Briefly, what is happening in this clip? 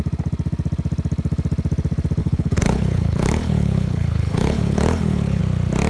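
Motor scooter's engine running through an aftermarket Organ Sport chicken pipe exhaust, its stock pipe cut and joined on. It idles with a steady, even pulse.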